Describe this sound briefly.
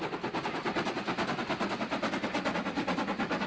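GWR 5600 class 0-6-2T steam tank engine No. 6695 working past with its coaches, the exhaust and rattle of the train fading as it draws away.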